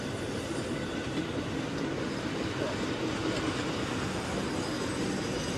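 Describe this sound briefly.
Amtrak Auto Train's bi-level auto carrier cars rolling past at speed: a steady rumble of steel wheels on the rails.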